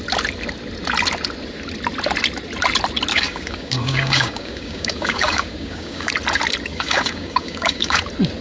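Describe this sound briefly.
Hands working in shallow muddy water, scooping and rinsing mud off a freshwater clam: irregular small splashes and trickling water.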